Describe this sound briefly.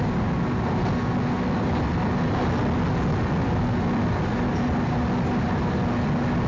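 JR West 103 series electric commuter train running at speed, heard from inside the carriage: a loud, steady rumble of wheels and running gear with a held low hum and a few faint clicks.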